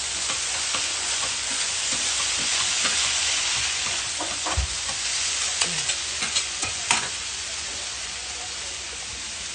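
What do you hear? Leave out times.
Yakisoba noodles with cabbage and meat sizzling on a hot iron teppan griddle as sauce is squeezed over them and metal spatulas scrape and turn them.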